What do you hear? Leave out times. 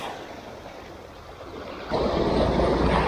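Small waves washing over a rocky, pebbly shoreline.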